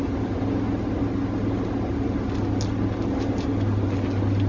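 Steady low hum in the room, with a few faint light clicks as a metal fork cuts into a stuffed potato on a ceramic plate.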